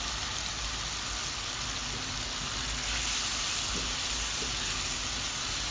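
Fried eggplant pieces sizzling steadily in hot oil and spiced onion masala in a non-stick pan as they are added and turned with a spatula.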